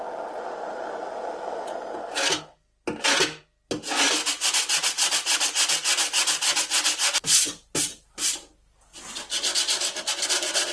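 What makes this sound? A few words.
hand sanding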